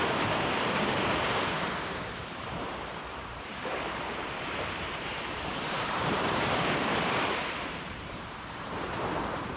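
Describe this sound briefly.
Sea waves breaking and washing up the shore.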